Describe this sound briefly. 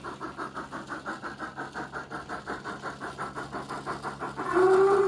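Piko BR 24 model steam locomotive's MyLocosound sound card playing fast, even steam chuffs through the model's small loudspeaker while it runs.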